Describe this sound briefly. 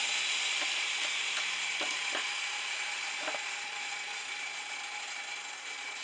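Light clicks and knocks of plywood pieces being handled on a saw table.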